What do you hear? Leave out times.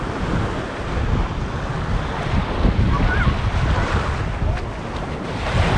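Sea waves washing onto the shore, swelling and falling back several times, with wind buffeting the microphone in a low rumble.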